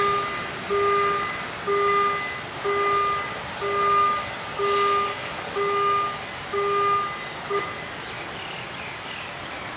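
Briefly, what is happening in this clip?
Diesel railcar train running past over a level crossing while the crossing's warning alarm sounds.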